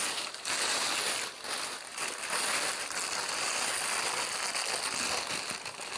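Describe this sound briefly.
Thin plastic delivery bag crinkling and crackling loudly as it is handled and pulled open.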